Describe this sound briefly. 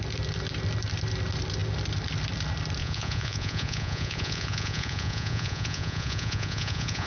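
Large brush-pile bonfire burning, with a steady low rumble and frequent sharp crackles and pops from the burning branches.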